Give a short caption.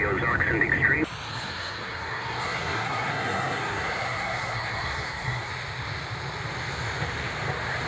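Snowplow truck approaching along the slushy interstate, the rush of its blade and the snow and slush it throws growing steadily louder.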